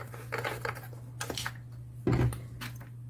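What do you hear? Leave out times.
A quick run of small clicks, taps and rustles from hands handling tools and small parts at a work surface.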